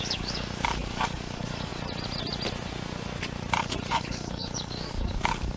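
Small birds chirping now and then over the faint steady trickle of a small brook, with a few light knocks and rustles as a man stands up and handles a shirt close by.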